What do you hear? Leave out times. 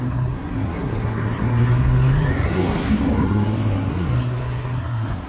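Downtown street traffic: cars and heavier vehicles passing.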